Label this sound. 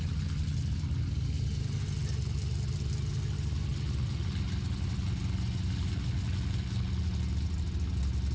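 car engine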